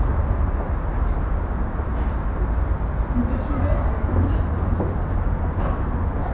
Lyon, Quai Rambaud, la Sucrière
Biennale dart contemporain, on the roof of the building, pigeon flying away near the end.